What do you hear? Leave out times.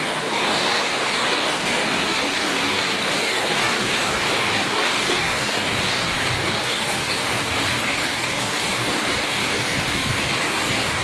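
Heavy storm rain.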